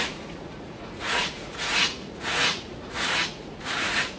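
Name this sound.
scrubbing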